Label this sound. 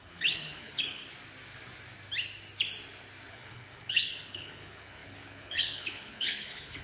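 monkey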